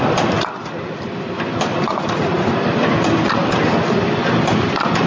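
Meyer potting machine's pot destacker running with a steady hum, dispensing fibre pots from a stack, with a sharp mechanical click about every second and a half.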